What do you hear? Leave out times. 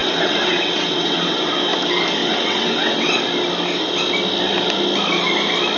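Handling noise as the plastic air-intake duct is worked off a car engine's air filter housing.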